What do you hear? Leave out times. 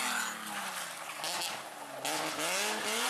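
BMW E36 rally car's engine revving hard through a tight hairpin.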